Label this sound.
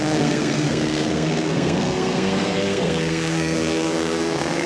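kart engine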